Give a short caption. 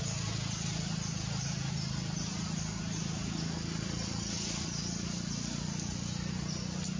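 Outdoor ambience: a steady low hum with a thin, rapidly repeating high chirping over it.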